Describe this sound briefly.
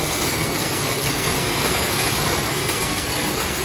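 10 hp drum-type plastic dust cleaning machine running steadily, its electric motor and belt-driven drum making a dense mechanical noise while waste plastic bags are fed through it.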